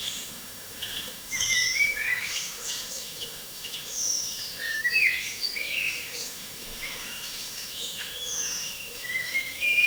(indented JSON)
{
  "title": "tondatei.de: oberbergen, kaiserstuhl, vogelatmo - oberbergen, kaiserstuhl, vogelatmo",
  "date": "2010-04-05 06:09:00",
  "latitude": "48.10",
  "longitude": "7.66",
  "altitude": "250",
  "timezone": "Europe/Berlin"
}